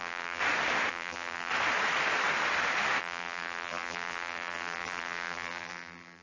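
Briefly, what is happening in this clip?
Audience applauding steadily.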